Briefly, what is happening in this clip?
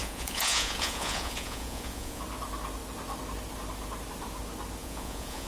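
Dry chocolate cereal rings poured from a plastic jar into a bowl.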